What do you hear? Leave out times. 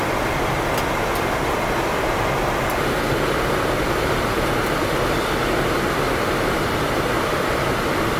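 Steady, even rush of flight-deck noise in a Boeing 787 at cruise altitude: airflow and air-conditioning hum.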